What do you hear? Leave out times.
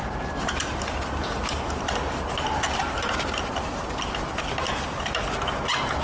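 Spark plug socket on a long extension being turned by hand to screw a new iridium spark plug into a Kia Ceed 1.4 GDI cylinder head.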